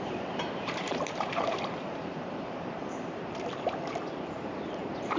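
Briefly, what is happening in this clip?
Water sloshing and splashing as a hooked crappie thrashes at the surface beside a kayak, over a steady wash of water.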